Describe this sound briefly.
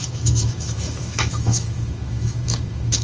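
Small pink-handled scissors cutting paper.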